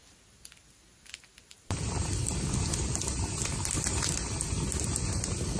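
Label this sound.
campfire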